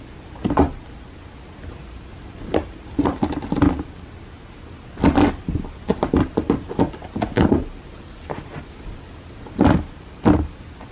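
A cat's claws and paws scratching and batting on a carpet-covered scratching ramp while it plays with a feather boa toy: short, irregular scratches in quick clusters, the busiest run near the middle.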